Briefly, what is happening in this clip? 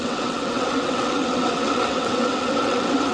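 Cabin noise of a Fukuoka City Subway Hakozaki Line train under way: a steady rumbling hum from the running gear.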